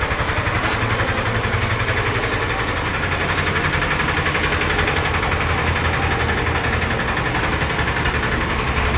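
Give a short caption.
Volvo FM420 truck's diesel engine idling steadily, a low, even throb.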